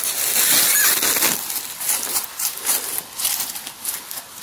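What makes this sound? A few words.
leaves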